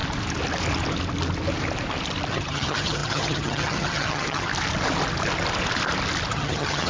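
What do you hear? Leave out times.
Small waves lapping and splashing against shoreline rocks, a steady wash of water with a low rumble and faint scattered ticks.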